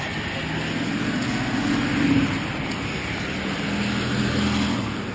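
City street traffic: the engine hum and tyre noise of passing motor vehicles, swelling as one goes by about two seconds in and another about four and a half seconds in.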